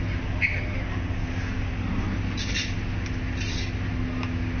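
Steady low hum with a few steady tones. Over it, brief crinkles and clicks of clear plastic takeaway boxes and a metal spoon being handled on a steel counter, about three short bursts.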